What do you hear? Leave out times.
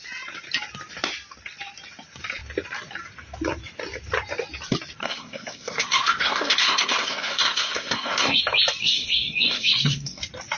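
Scattered knocks and clinks of kitchen utensils and pots, with birds chirping.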